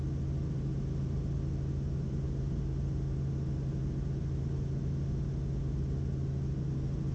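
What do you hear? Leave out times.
Helicopter in flight: a steady, even drone with a strong low hum.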